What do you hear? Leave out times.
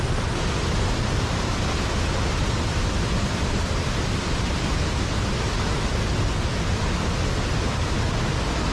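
An 80-foot cascading waterfall rushing steadily, heard close by as a constant, unbroken noise of falling water.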